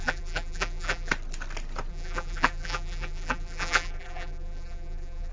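A deck of tarot cards being shuffled by hand: a quick run of soft flicking clicks that stops about three-quarters of the way through, leaving a faint steady hum.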